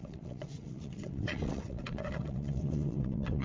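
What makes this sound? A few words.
drive chain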